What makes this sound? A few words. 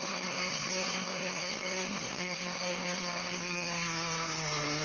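nitro engine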